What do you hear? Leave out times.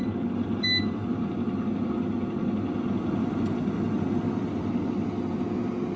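Cosori air fryer running, its fan giving a steady whir with a hum.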